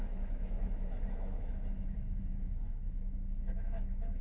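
Steady low rumble of road traffic with a constant low hum underneath.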